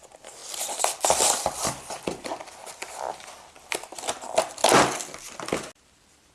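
Cardboard and plastic blister packaging of a folding saw being torn open and crinkled by hand, with one loud crackle about five seconds in and a couple of small clicks near the end.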